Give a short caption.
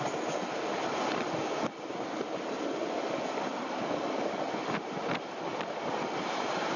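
TranzAlpine passenger train running along the track: a steady rumble of wheels on rails, with a few knocks from rail joints.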